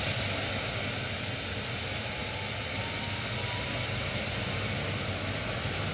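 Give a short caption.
Medical helicopter's turbine engines running on the ground.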